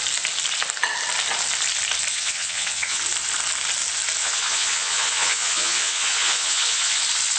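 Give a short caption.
Slit green chillies frying in hot oil in a kadhai, a steady sizzling hiss that sets in as they are tipped into the pan. A wooden spatula stirs them through the oil.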